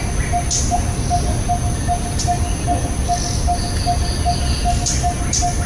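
Tropical outdoor ambience. One note is repeated evenly about two and a half times a second, over a steady high insect whine. A few short, high bird chirps come, about a second in, near the middle and twice near the end.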